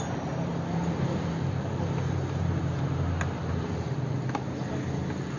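A steady low engine hum, like a motor vehicle running, goes on throughout. Over it, metal hand tools clink on the bolts being tightened: one sharp clink at the start and a couple of faint clicks later.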